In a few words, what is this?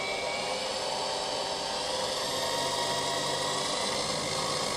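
lathe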